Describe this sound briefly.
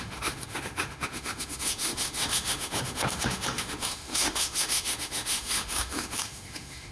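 A hand scraper blade scraping caked rust and grime off the rusty metal frame of an old hand-operated metal shear, in runs of quick rasping strokes broken by brief pauses.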